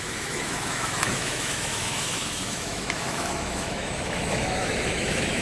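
A car going by on the dirt road: a steady rush of engine and tyre noise that grows slowly louder toward the end.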